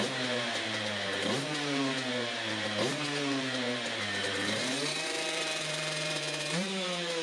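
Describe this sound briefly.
1990 KTM GS 125's single-cylinder two-stroke engine running on its stand.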